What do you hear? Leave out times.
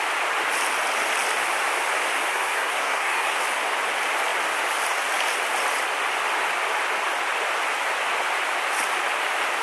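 River water flowing, a steady, even rush.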